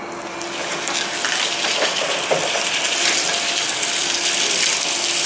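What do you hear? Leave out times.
Cat EP20NT three-wheel electric forklift working its mast.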